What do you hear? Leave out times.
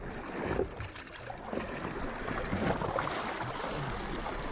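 Choppy sea water splashing and sloshing against the stern of a small boat, with a few short knocks and rustles from handling at the transom.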